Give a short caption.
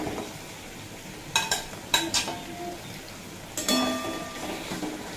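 Marinated chicken pieces frying in oil in a metal kadai with a faint steady sizzle.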